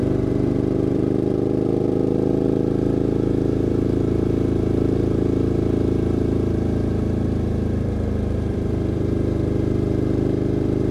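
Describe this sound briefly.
2014 Suzuki V-Strom 1000 ABS's V-twin engine running steadily through an aftermarket LCI twin-end carbon exhaust, its pitch shifting slightly a few times.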